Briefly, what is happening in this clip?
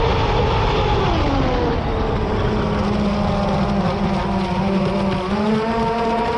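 RC boat's motor heard from the bow over rushing water and hull noise, its whine rising and falling in pitch as the throttle changes.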